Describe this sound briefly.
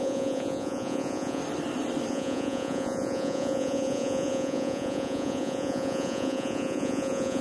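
Hoover Power Scrub Elite carpet washer running while it is pushed over carpet: a steady drone from its suction motor, with one clear, even tone through it.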